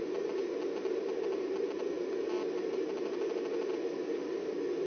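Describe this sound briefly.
Five-segment solid rocket booster burning on a static test stand: a steady, unbroken rushing noise that neither rises nor falls.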